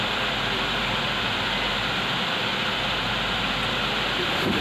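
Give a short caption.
Electric stand fan running with a steady whir.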